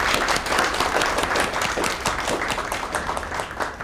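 A roomful of delegates applauding, many people clapping at once, to adopt a motion by acclamation. The clapping dies away near the end.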